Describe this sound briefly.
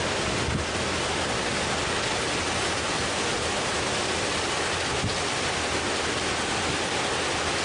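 Tropical-storm wind buffeting the microphone over the steady noise of heavy surf breaking, with frequent short gusts knocking on the microphone.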